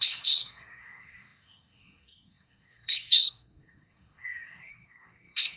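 Crimson sunbird (kolibri sepah raja) calling three times, about two and a half seconds apart. Each call is a quick pair of sharp, high chips ending in a brief ringing note.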